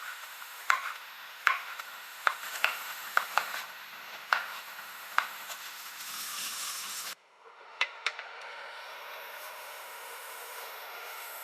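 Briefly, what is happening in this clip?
Chef's knife slicing garlic, onion, bell pepper and sausages on a wooden cutting board.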